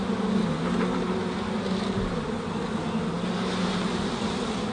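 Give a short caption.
A large mass of honey bees from a package being shaken into a hive, buzzing steadily in a dense hum.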